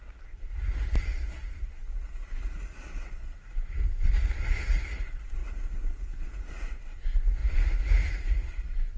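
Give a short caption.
Wind buffeting a head-mounted GoPro's microphone during a snowboard run.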